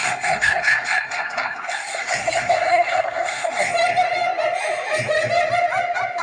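Loud, rapid high-pitched laughter in quick repeated bursts, with a steady held tone running under it from about two seconds in.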